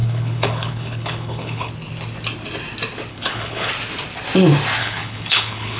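Close-up chewing and mouth clicks of a person eating curry turkey wings and rice, with a brief hummed 'mm' about four and a half seconds in, over a steady low hum.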